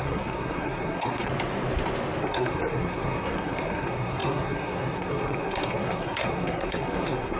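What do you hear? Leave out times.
Steel C-clamps clinking and knocking sharply about a dozen times at irregular intervals as they are set and tightened on a wooden snare drum shell, pressing glued cracks closed. A steady low hum runs underneath.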